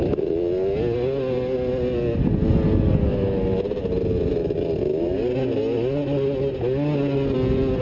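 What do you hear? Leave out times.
Vintage racing three-wheeler's engine at full racing pace, close up from on board the machine. The revs climb and fall again and again as it accelerates and backs off, with short drops in pitch at each shift or lift.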